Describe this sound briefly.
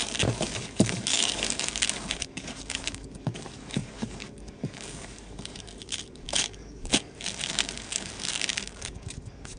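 Hands squeezing and crumbling a tub of pink chalk powder (a reform of calcium carbonate, cornstarch and gym chalk with bits of dried rose and leaf), giving dense crunching and crackling.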